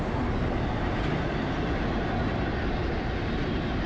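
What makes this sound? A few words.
train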